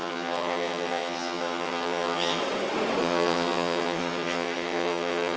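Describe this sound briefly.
Outdoor park ambience: a steady wash of distant motorbike traffic and people's voices.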